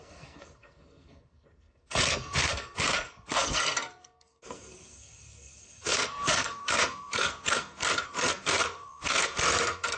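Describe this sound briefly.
A socket ratchet clicking on exhaust downpipe nuts.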